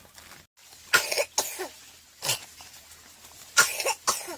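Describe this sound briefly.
A person coughing in short harsh bouts.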